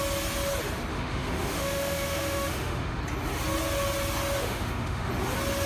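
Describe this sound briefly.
Industrial belt textile printer's two-printhead carriage shuttling back and forth across the print bed.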